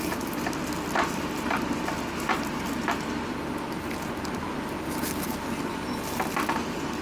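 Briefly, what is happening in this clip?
Handling sounds of a plastic food-prep glove and foil while sliced almonds are scattered onto cake batter: a scatter of short, sharp crinkly clicks in small clusters over a steady background hiss.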